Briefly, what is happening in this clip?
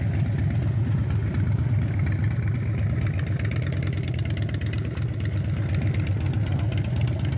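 Harley-Davidson V-twin cruiser engine running loud and steady at idle and low revs while the bike is manoeuvred slowly.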